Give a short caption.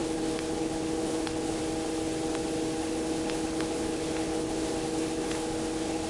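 Helicopter in flight heard inside the cabin: a steady hiss with a constant whine of several tones.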